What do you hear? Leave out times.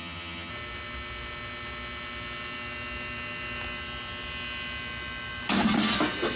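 Gaabor 4.5 L air fryer running with a steady electric hum.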